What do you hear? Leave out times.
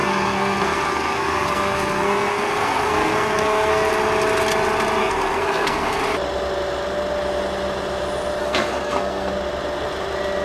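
2015 Ponsse Buffalo Alpine forwarder's diesel engine running under hydraulic load, its pitch rising and falling as the crane swings and lifts logs into the bunk. Now and then a sharp knock of a log landing on the load.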